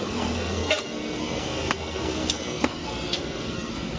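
A few short, sharp clicks and taps from hands working wiring and plastic trim behind a minivan's dashboard, over a steady background rumble.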